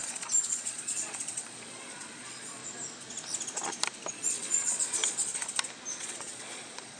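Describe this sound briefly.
Ruby-throated hummingbirds chipping and twittering.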